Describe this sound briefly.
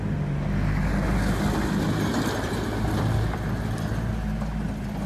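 A motor vehicle passing by.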